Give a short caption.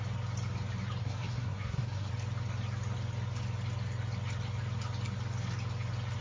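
Steady low electric hum of aquarium pumps running, unchanging throughout.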